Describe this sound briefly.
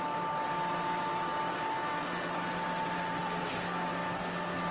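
Kaohsiung MRT metro train standing at the platform with its doors closed.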